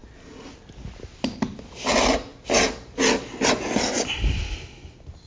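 Freshly sharpened steel paint scraper drawn across wooden floor strips in several short scraping strokes, shaving off the wood. The sharp edge is cutting the wood fibres and peeling up shavings rather than raising dust.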